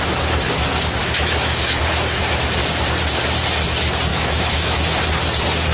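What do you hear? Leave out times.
Cloth pad rubbing and wiping over the surface of a turned pine globe, in quick repeated strokes, over a steady low hum.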